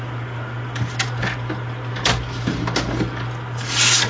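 Cardstock being scored and handled on a paper trimmer: a few light clicks and taps, the sharpest about two seconds in.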